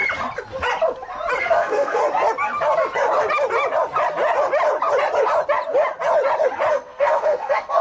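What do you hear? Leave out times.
Many dogs barking and yipping at once, overlapping without a break.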